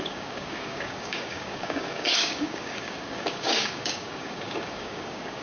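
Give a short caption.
Close-up mouth sounds of a person biting and chewing corn.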